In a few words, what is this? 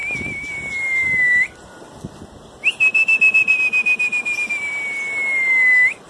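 whistle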